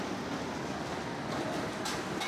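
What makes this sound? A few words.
knocking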